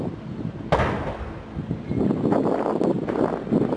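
Sharp bang about a second in as a 9-metre stainless-steel Starship test tank, filled with liquid nitrogen, ruptures at about 8.5 bar in a pressure test to destruction, followed by a low rushing noise as the released nitrogen cascades over the site.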